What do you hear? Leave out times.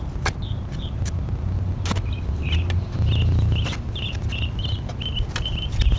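Steel shovel scraping and chopping into loose soil, with scattered short knocks.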